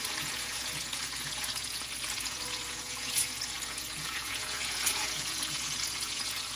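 Bacon strips sizzling in hot fat in a frying pan: a steady loud hiss with a few sharper crackles scattered through it.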